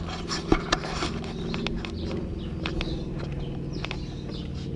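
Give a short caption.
Footsteps and scuffing on asphalt while walking a puppy on a rope leash.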